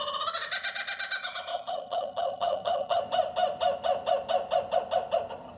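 Laughing kookaburra calling: a fast rolling chuckle that steps up in pitch about half a second in, then breaks into a run of evenly repeated notes, about four a second, that fade away near the end.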